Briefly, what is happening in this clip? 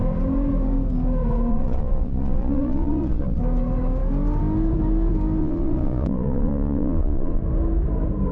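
Nissan 350Z's 3.5-litre V6 revving hard while drifting.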